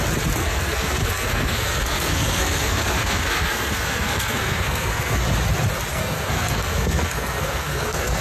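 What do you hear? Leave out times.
Heavy rain pouring steadily onto a street and tree leaves in a dense, even hiss.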